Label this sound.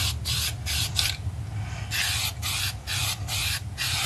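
spray can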